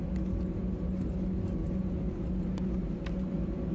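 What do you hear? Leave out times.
Cabin noise inside an Airbus A320 taxiing after landing: the engines at taxi idle make a steady droning hum over a continuous low rumble.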